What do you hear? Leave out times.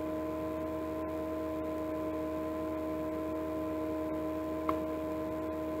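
Steady room hum made of several held tones over a faint low drone.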